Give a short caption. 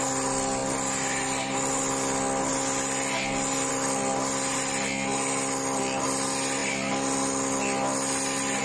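Woodworking planer with a horizontal boring attachment running at speed, its chuck and bit cutting into a clamped plank: a loud, steady machine whine with the rasp of the bit chewing out wood chips.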